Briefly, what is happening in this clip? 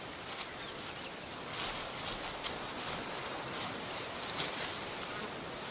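Grassland ambience.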